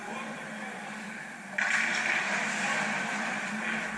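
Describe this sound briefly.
Ice rink game sound.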